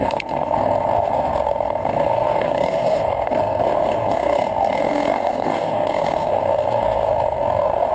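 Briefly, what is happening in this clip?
Yamaha YZ450F motocross bike's single-cylinder four-stroke engine running as the bike is ridden along a dirt track. The sound is muffled and steady through a GoPro housing.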